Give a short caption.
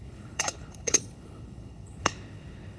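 Wood sticks burning in a small Esbit camp stove under a mug of water, used as fuel in place of its solid fuel tablets; the fire gives four or five sharp cracks, spaced irregularly, over a faint steady background.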